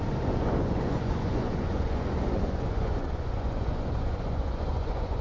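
Motorcycle riding on a wet road: steady engine drone and tyre hiss, with wind buffeting the microphone.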